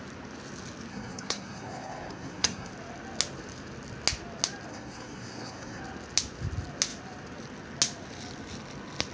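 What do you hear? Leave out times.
Bubble wrap being pressed and handled.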